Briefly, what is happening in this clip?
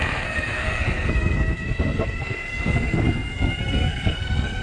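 Belt-drive motors of an Onsra Black Carve electric skateboard whining at speed.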